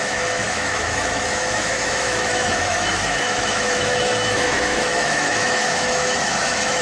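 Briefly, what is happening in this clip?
Canister wet-and-dry vacuum cleaner running steadily, a constant motor whine over the rush of air, growing gradually louder.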